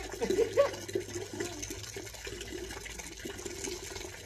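Water pouring and splashing over a rottweiler's coat as it is bathed, with a few louder splashes in the first second.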